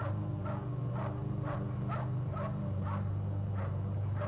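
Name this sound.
animal call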